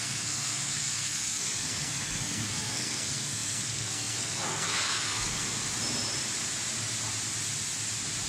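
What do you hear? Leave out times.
Steady machine hiss over a low hum from an infrared conveyor dryer running.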